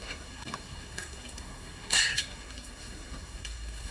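A person chewing a mouthful of food close to the microphone, with faint wet mouth clicks and one brief louder sound about two seconds in.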